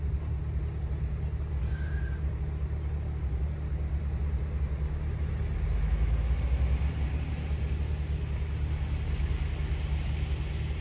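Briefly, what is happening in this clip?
Heavy truck's diesel engine idling steadily.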